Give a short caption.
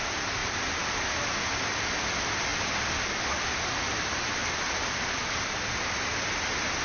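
Waterfall falling in thin streams and sheets over mossy rock ledges onto boulders: a loud, steady rushing hiss of pouring and splashing water.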